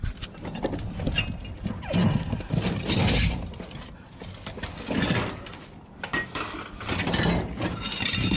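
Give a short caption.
Ceramic plates and broken crockery clinking and clattering as they are picked up and shifted about in a metal dumpster, in many separate knocks and chinks.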